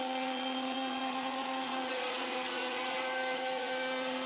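Electric juicer's motor running steadily while juicing green grapes: a loud, even whine over a whirring hiss, its pitch sagging slightly about two seconds in.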